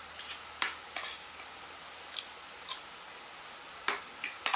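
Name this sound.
cutlery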